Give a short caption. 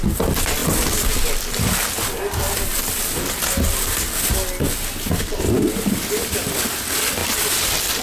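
Handling noises at a desk.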